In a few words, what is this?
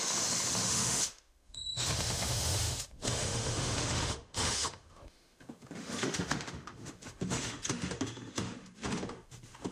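cordless drill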